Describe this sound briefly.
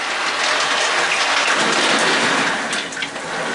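Model railway A4 locomotive running along the track: a steady hiss from its motor and wheels, dotted with small irregular clicks.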